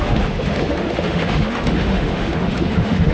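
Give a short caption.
Water washing and lapping against a kayak hull in a steady noisy wash.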